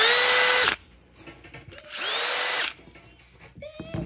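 DeWalt DCD1007 20V cordless hammer drill run in two short trigger pulls of under a second each. Each time the motor whines quickly up to speed, holds briefly and stops. The second pull is a little quieter.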